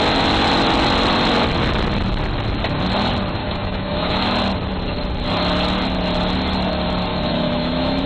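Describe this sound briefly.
Dirt-track race car engine at racing speed, heard from inside the car, its pitch climbing and falling again and again as the throttle is opened and lifted, lap after lap.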